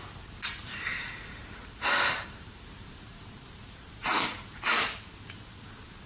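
A person's sharp, noisy sniffs and breaths, four short ones, the first a sudden intake.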